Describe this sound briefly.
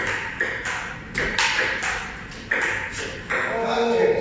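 Table tennis rally.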